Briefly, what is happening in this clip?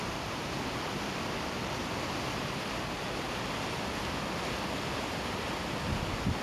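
Steady rushing of the flood-swollen Guadiana river flowing fast past the bridge.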